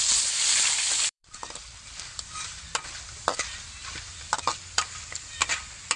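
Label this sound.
frying food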